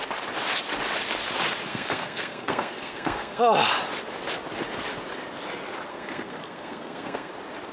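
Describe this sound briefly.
Crunching and scraping of packed snow and rustling tent fabric as snow is dug away by hand to free buried tent stakes, with several short wordless vocal sounds of effort.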